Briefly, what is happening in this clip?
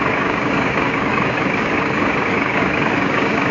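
Heavy diesel engine idling steadily with a constant hum, like a fire engine standing by with its pump running.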